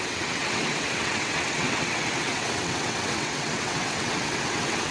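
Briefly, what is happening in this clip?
Tall waterfall plunging onto rocks and into its pool: a steady, unbroken rush of falling water.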